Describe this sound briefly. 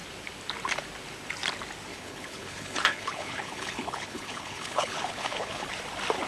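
Water sloshing and splashing in a plastic bucket holding live caught fish, with irregular small splashes.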